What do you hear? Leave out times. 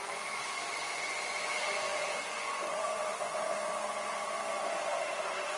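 Model railway train running on the track, its small electric motor whirring steadily with the rolling rattle of its wheels.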